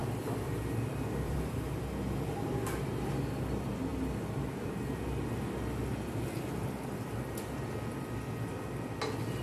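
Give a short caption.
A spatula knocking against a pot and plate while food is served, giving a few short sharp clicks over a steady low hum.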